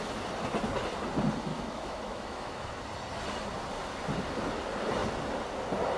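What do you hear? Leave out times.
Running noise of a BLS passenger train heard inside the coach: a steady rumble of wheels on rail with clickety-clack from the rail joints.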